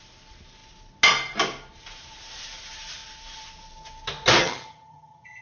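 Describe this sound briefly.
Kitchen handling sounds: small clicks and knocks.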